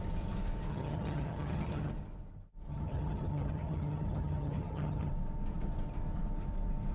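Belt-driven Drummond lathe running steadily: a low rumble with a steady whine and a light mechanical clatter. The sound cuts out for an instant about two and a half seconds in, then carries on the same.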